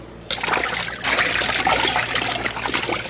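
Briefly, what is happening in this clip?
Water splashing and trickling as dressed quails are washed by hand in a large aluminium pot and lifted out with water running off them. It comes in several bursts with quieter stretches between.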